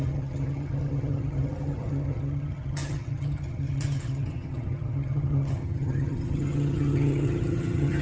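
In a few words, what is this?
vehicle engine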